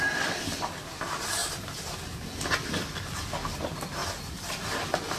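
Boots being laced by hand: the laces pulled through the eyelets and tugged tight, giving faint rustling with scattered light clicks.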